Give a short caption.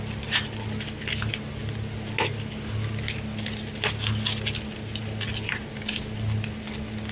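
Paper crinkling and clicking as hands fold and press a paper band around a folded paper box: irregular small crackles.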